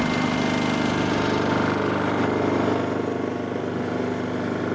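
A steady mechanical running hum like an idling engine, getting a little quieter about two and a half seconds in.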